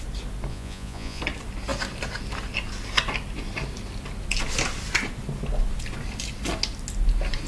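A person biting into and chewing a mouthful of chicken burger: faint, scattered mouth clicks and smacks.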